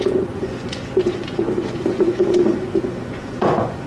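Dry dog kibble rattling and pattering as a plastic measuring cup and a soft rubber Snoop food toy are handled together, with scattered small clicks. Near the end comes one louder sharp knock, as of the cup being set down on the counter.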